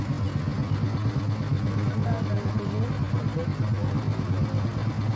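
Concrete mixer truck's diesel engine running steadily.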